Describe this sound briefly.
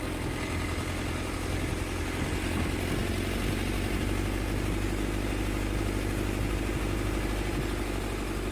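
Truck engine running steadily at low speed on a rough dirt track.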